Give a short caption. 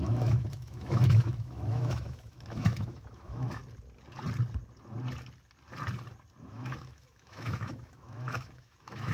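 Electrolux LDD16 16 kg top-load washing machine agitating on the extra-low water level.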